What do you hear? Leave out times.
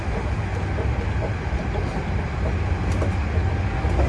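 Hankyu 8000 series electric train running at speed, heard from the driver's cab: a steady, loud rumble of wheels on the rails.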